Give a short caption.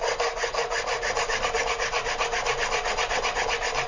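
A steel plane blade in a roller honing guide is rubbed rapidly back and forth on a coarse diamond sharpening plate, grinding the bevel flat to take out the slight hollow left by a Tormek wheel. It opens with a couple of sharp clicks.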